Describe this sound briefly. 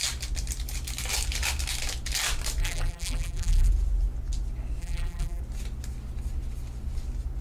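Foil wrapper of a Pokémon TCG booster pack being torn open by hand and crinkling.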